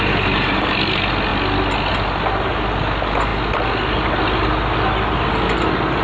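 Steady low background rumble, with a few sharp metal clicks and knocks as the steel T-handle clamp screw of a chainsaw-mill jig is turned tight against the chainsaw bar.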